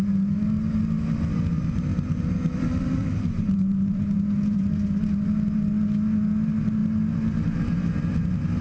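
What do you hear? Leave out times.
Rally car engine running hard at stage speed.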